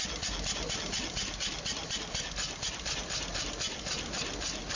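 A small engine running at a slow idle, with an even puttering beat of about five strokes a second.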